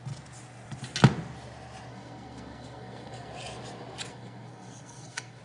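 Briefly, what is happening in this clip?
Pry tools being handled against an iPad's glass and a silicone repair mat while the screen is pried off.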